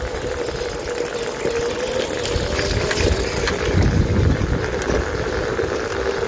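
Electric scooter riding along a paved path: a steady motor whine that dips slightly in pitch partway through, over tyre rumble. Wind buffets the microphone, strongest about three and a half to four and a half seconds in.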